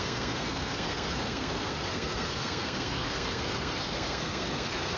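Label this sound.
waterfall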